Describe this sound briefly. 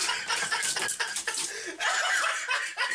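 A person laughing in short, breathy, broken bursts.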